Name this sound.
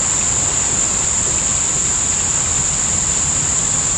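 insects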